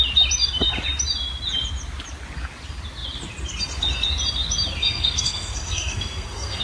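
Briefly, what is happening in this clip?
Songbirds singing in repeated phrases of quick, high notes that come and go, over a low steady rumble.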